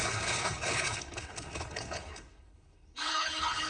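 Milk powder being whisked into milk in a plastic tub: a fast, busy rattling stir that stops about two and a half seconds in. Near the end a lamb bleats once, a long steady call.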